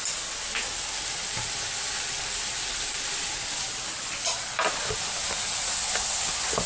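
Chicken pieces with capsicum and onion sizzling steadily in a wok over a gas flame, with several sharp clicks and clinks, most of them around the middle and near the end.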